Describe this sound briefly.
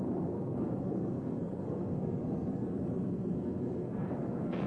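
A loud, steady rumbling noise with no clear pitch.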